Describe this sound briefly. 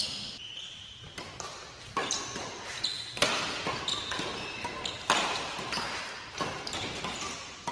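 Badminton rally.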